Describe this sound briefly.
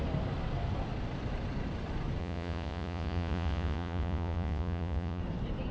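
City street traffic: a steady wash of cars and motorcycles running along the road.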